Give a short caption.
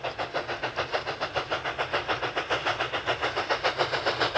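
Narrow-gauge 2-8-2 Mikado steam locomotive working hard, its exhaust beating in rapid, steady chuffs that grow steadily louder as it approaches.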